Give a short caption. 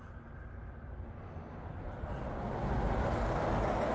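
A passing vehicle.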